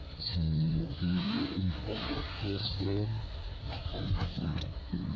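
Macaque calls: a string of short, low-pitched calls in quick succession, starting about half a second in.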